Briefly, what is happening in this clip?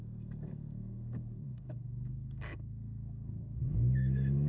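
Mitsubishi Eclipse engine idling steadily, heard from inside the cabin, with a couple of sharp clicks.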